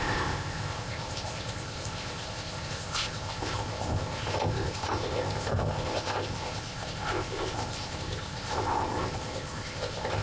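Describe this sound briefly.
Steady trickle of running water over a low, even hum.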